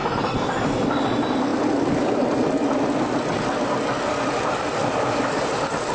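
Mine-train roller coaster cars running along the steel track, a steady rolling rumble with a faint even hum underneath.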